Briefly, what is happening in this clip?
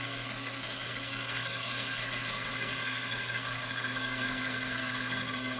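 Rikon bandsaw running and cutting into a hardwood board: a steady motor hum with the high hiss of the blade in the wood.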